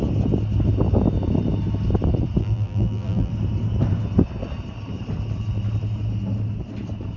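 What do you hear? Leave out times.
Oil-well pumpjack running.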